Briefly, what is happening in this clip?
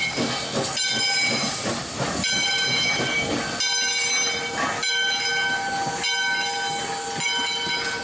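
Steam locomotive No. 40 passing slowly at close range.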